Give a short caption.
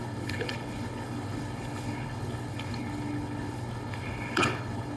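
A spoon clinking and knocking against cookware while macaroni is stirred into a milk and cheese mixture, with soft wet squishing between the knocks.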